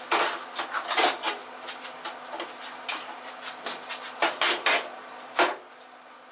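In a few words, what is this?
sheet metal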